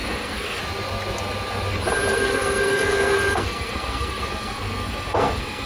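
Desktop 5-axis CNC mill running with a steady motor hum. About two seconds in, a whine of several tones starts and cuts off about a second and a half later as an axis drive moves the spindle head. A single sharp knock comes about five seconds in.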